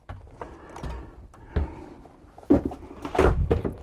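Handling knocks as a plastic Lasko floor fan is picked up and carried off: light rustling, then a sharp knock and a short clatter of knocks near the end.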